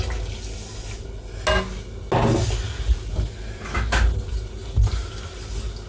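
Kitchen utensils knocking against a metal saucepan: two sharp knocks about two seconds in, then lighter taps as a wooden spoon stirs the quinoa stew.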